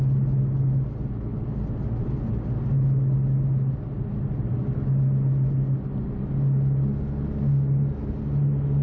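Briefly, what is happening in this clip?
A 2004 PT Cruiser GT's front wheel bearing gives a low humming drone over road and engine noise inside the cabin while the car turns left.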